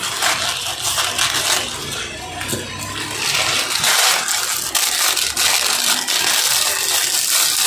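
A plastic postal mailer bag and the clear plastic bag inside it being handled, crinkling and rustling irregularly as the item is pulled out.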